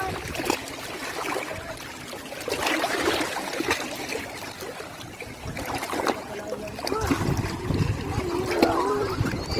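Shallow seawater splashing and trickling around rocks as children crawl and move about in it.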